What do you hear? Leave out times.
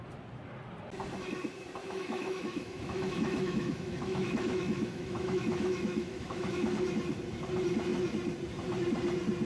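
A Sydney Trains A-set Waratah double-deck electric train runs past close by, its wheels clattering over the rail joints under a steady hum and whine from its drive.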